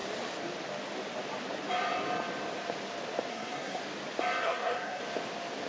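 Church bell tolling in slow single strokes about two and a half seconds apart, each stroke ringing on and fading.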